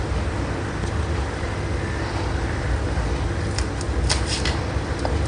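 Knife chopping green chillies on a wooden cutting board: a few sharp taps in the last two seconds, the loudest just before the end, over a steady low background hum.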